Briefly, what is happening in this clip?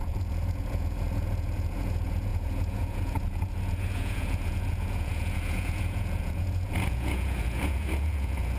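Motorcycle engine running steadily at road speed, heard from a camera mounted on the bike.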